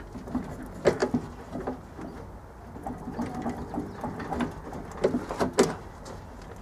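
Steel parts of a homemade snowplow clanking and scraping as the plow's mounting piece is worked into its frame: scattered sharp metal knocks, with a ringing tone from a strike just before fading out at the start.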